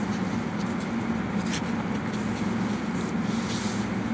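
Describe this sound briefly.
Pencil drawing on a large sheet of paper pinned to an easel: several faint, short scratching strokes over a low room hum.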